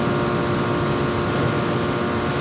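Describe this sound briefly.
Motorboat engine running steadily at speed on the water.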